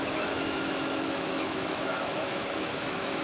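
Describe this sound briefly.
DHC-6 Twin Otter's two turboprop engines and propellers running steadily on the takeoff roll, a loud, even drone with a low hum, heard from inside the cockpit.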